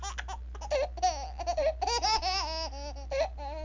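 A baby laughing: quick runs of high-pitched giggles, then longer squealing laughs that rise and fall in pitch, over a steady low hum.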